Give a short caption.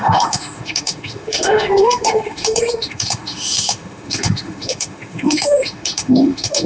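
Computer keyboard clicking.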